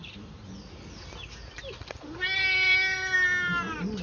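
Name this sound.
cat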